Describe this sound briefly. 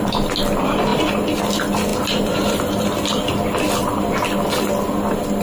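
Two people eating rice and curry with their hands: faint wet chewing and mouth sounds, with many small scattered clicks. A faint steady hum runs underneath.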